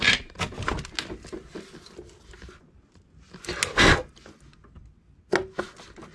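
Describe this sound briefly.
Handling noise from working around a portable fridge: scattered clicks and light knocks.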